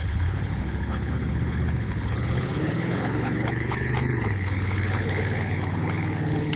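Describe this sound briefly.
1931 Ford Model A rat rod's engine revving up and down as the car spins donuts in snow.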